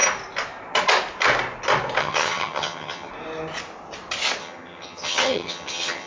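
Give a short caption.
A wooden courtyard gate being shut and its metal bolt worked: a run of sharp knocks and clatters, with a brief metallic ring from a tin bucket. Footsteps follow.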